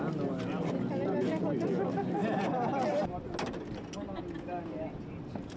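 Indistinct voices of people talking, which stop a little past halfway, followed soon after by a single sharp click.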